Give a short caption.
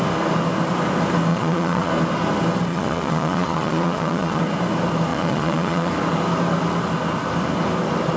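Leonardo AW169 helicopter's twin turboshaft engines and rotors running steadily at flight idle on the pad, with a constant low hum, ready for takeoff. Heard through a building's window.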